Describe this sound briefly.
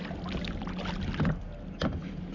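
Rowing an inflatable boat with an aluminium oar: the blade dipping and splashing, with several sharp knocks from the oar.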